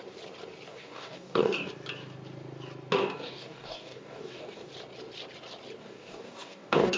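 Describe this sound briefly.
Metal spatula scraping and clanging against a blackened wok as noodles are stir-fried, with frying sizzle.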